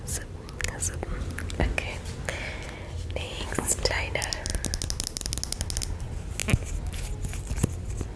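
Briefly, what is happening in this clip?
Soft whispering close to a foam-covered microphone, broken by scattered sharp clicks and taps.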